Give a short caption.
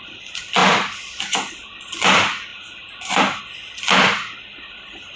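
Kitchen knife chopping onion on a wooden cutting board: about ten sharp chops at uneven spacing, some in quick pairs, each with a short ring-out.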